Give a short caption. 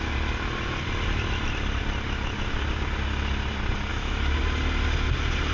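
Go-kart engine running continuously at racing speed.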